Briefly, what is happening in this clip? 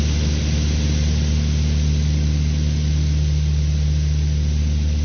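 Piper Aztec's twin piston engines and propellers droning steadily in flight, heard inside the cabin, with a steady hiss of rushing air over the low hum.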